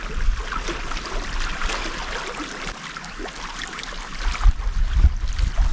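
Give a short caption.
Outdoor lakeshore ambience: small waves lapping against shore rocks.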